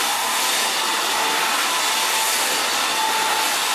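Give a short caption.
Hand-held hair dryer running while blow-drying hair: a rush of air with a steady whine.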